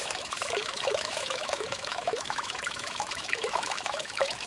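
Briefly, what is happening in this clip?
Water running and trickling steadily.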